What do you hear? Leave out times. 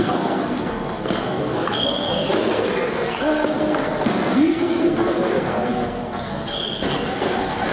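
Table tennis play in a hall: sharp clicks of celluloid-type balls off bats and the table, with short high pings scattered through. Indistinct chatter runs underneath.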